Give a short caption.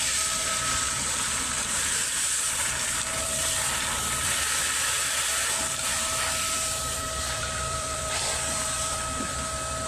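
Rail engineering machinery running steadily, with a steady high whine over the engine noise.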